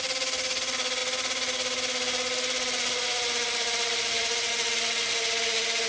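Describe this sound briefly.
Stilmax STL5800F cordless hammer drill running in hammer mode, drilling into a plastered masonry wall: a loud, steady motor whine with a dense hammering noise, its pitch sagging slightly.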